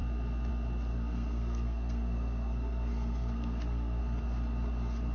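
Steady low mechanical hum of room background noise, with a few faint ticks as trading cards are handled.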